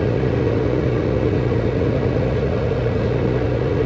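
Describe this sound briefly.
Single-engine light aircraft's piston engine and propeller idling steadily, heard close up from the nose cowling.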